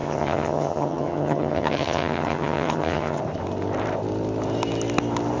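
Several small pit bike engines running at once in a race, revving up and down as they pass, their pitches overlapping.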